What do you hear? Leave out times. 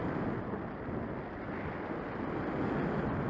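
Loud, steady rush of very heavy wind buffeting the microphone of a camera riding on an RC glider in flight.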